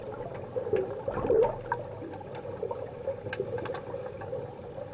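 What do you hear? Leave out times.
Underwater sound of an underwater hockey game in a tiled pool, heard through the water.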